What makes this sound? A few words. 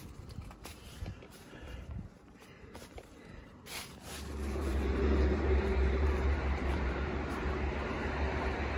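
traffic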